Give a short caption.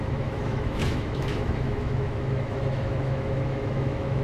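Mercedes-Benz O405GN² articulated bus engine running at a steady, unchanging pitch with a strong low hum. Scattered sharp clicks and knocks sound now and then.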